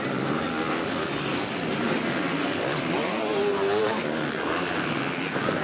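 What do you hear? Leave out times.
Several motocross bikes racing on a dirt track, their engines revving up and down with overlapping rising and falling notes.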